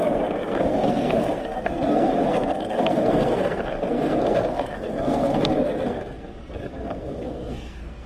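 Surf skateboard wheels rumbling over the concrete rollers of a pump track. The rolling noise swells and fades about once a second as the board pumps through the bumps, then eases off near the end.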